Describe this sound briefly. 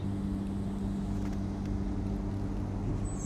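TER regional train pulling into the station with a steady low hum of running gear and motors.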